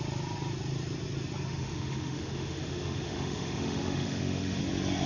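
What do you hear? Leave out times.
A small engine running steadily.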